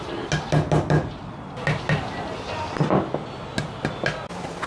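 Thin ebony inlay strips knocking against a hardwood cutting board as they are set into its grooves: a series of sharp wooden taps, many in quick pairs.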